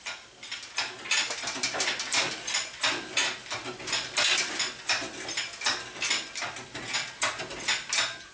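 Irregular metallic clicks and clanks of shop work as the sheet-metal hood of a Ford 8N tractor is taken off and raised on an engine hoist.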